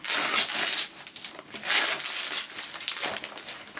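Velcro hook-and-loop strips being torn apart as a fabric insert is pulled off the inside of a nylon bag: two long rips about a second and a half apart, with fabric rustling between.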